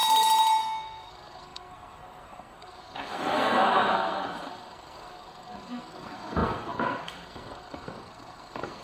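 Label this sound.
bells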